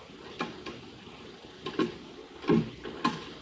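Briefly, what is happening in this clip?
Eurasian magpie pecking at sunflower seeds on a wooden feeder board.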